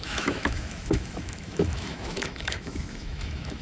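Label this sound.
fish splash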